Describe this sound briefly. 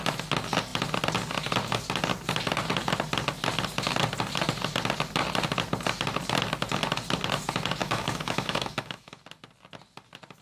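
Dense, continuous crackle of rapid clicks and taps, a live-processed sound-art texture built from recordings of a house.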